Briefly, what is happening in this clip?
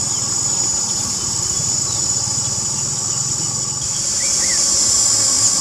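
Steady high-pitched buzzing of an insect chorus.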